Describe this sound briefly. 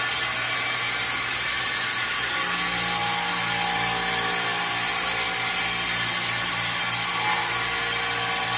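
Haas EC-400PP horizontal machining center running, with a loud steady high hiss and a low electric motor hum that comes and goes as the rotary pallet turns.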